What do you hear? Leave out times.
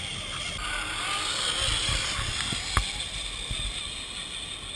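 RC4WD Trail Stomper scale crawler running on a swapped-in Axial electric motor, driving up and over the ground close by.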